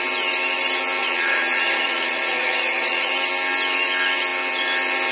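Handheld wet stone polisher spinning its pad along the edge of a granite vanity's sink cutout, with a steady whine.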